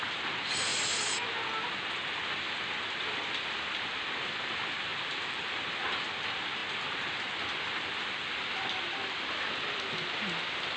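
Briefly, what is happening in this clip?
Rain falling steadily on concrete paving, grass and plants, a constant hiss with scattered louder drops.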